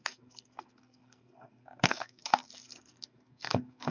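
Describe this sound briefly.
Foil-wrapped trading card packs handled by hand.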